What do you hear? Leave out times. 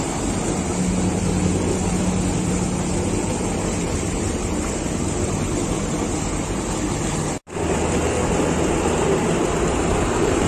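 Steady rushing of water at a fish pond.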